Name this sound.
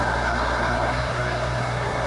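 tractor engine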